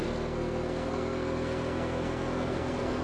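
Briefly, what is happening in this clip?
Linhai 500 ATV's single-cylinder four-stroke engine running under way.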